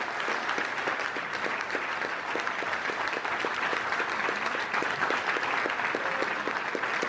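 Audience applauding, a dense steady clapping that doesn't let up.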